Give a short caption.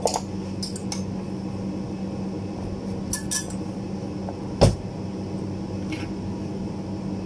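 Small metal clicks and clinks from handling bent steel-rule die blades and fitting them into a plywood die board.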